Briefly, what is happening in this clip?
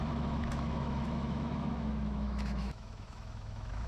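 Mitsubishi Pajero Sport's common-rail diesel engine pulling the 4x4 along an off-road track, revving up and easing off. The sound changes abruptly several times.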